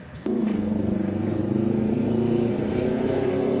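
A vehicle engine running steadily at a constant pitch, cutting in abruptly about half a second in over faint street background.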